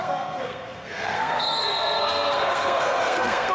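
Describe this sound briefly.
Basketball game in an echoing gym: sneakers squeak on the hardwood floor in repeated short bursts over a ball being dribbled.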